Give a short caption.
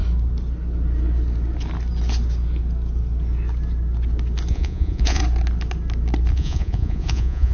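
Clear cellophane wrapper of a trading-card cello pack crinkling.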